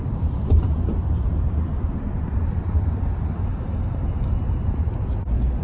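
Outdoor parking-lot background noise: a steady low rumble like distant traffic, with a single sharp knock about half a second in and a brief dropout near the end.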